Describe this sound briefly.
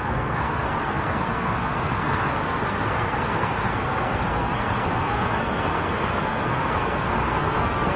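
Steady rumble of heavy truck and machinery engines mixed with road traffic.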